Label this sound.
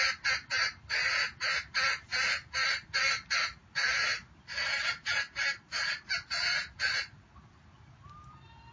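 junglefowl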